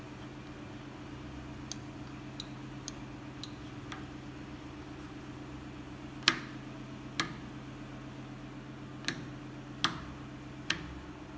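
Illuminated rocker switches on a chick brooder's control panel clicking as they are pressed: a few faint clicks in the first half, then six sharp ones, over a steady low electrical hum from the unit.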